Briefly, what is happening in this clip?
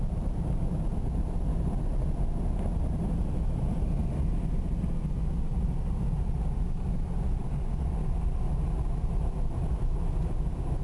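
Steady low rumble of a car driving at highway speed, road and engine noise heard from inside the cabin.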